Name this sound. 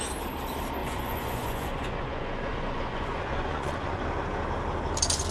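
chains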